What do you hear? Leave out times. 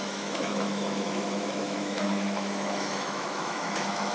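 Bosch electric hand mixer running steadily with its spiral dough hooks working a thick mixture in a stainless steel bowl, a constant motor hum. A few sharp knocks break through now and then.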